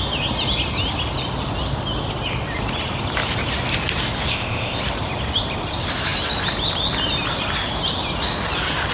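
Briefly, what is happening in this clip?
A songbird singing.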